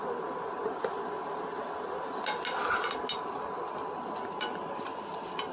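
A metal spoon clinks and taps against a non-stick frying pan while pizza toppings are pushed around, giving a handful of sharp clicks scattered from about two and a half seconds in. A steady low hiss runs underneath.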